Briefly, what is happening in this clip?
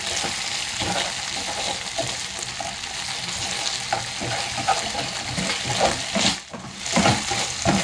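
Sliced pork and garlic sizzling in a hot Tefal non-stick frying pan, stir-fried with wooden chopsticks that click and scrape against the pan. The sizzle is steady, broken by a few brief dips.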